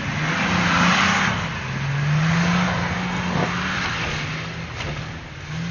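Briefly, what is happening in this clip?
Nissan Patrol Y60 off-road SUV engine revving hard as it drives across a snowy field, its pitch rising and falling with the throttle.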